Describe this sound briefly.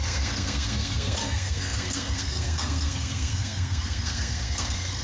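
An engine running with a steady low rumble.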